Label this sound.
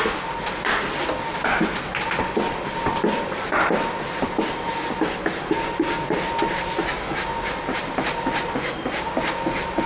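knocking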